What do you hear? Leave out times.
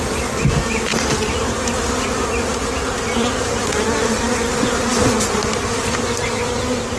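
Honeybees buzzing around an opened hive, a steady even-pitched hum throughout. A few short knocks and a brief scrape sound through it as the wooden hive boxes are handled.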